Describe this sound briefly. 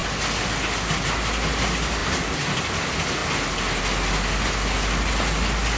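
Heavy hailstorm: a dense, steady hiss and patter of hailstones and rain falling on the ground and the shelter roof overhead.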